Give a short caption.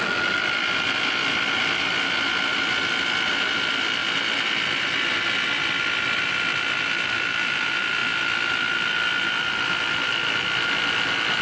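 Procut-250 rotary label cutter running steadily: a continuous machine hum with a high, steady whine.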